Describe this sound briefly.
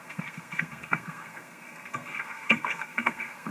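A spoon stirring rice mixture in the stainless-steel inner pot of an Instant Pot: faint, irregular scrapes and taps of the spoon against the pot.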